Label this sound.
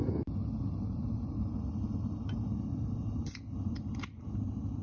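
gas burner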